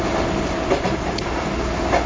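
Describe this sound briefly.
Sotetsu 9000 series electric train heard from inside the car: the Hitachi IGBT-VVVF inverter and traction motors whine.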